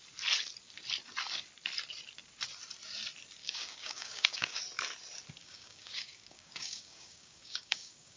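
Small fire of dry bamboo and twigs crackling as dry bamboo strips are pushed into it by hand: faint, irregular dry snaps and crunches.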